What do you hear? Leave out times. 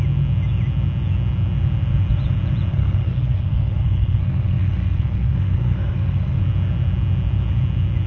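Steady low rumble from an outdoor webcam microphone.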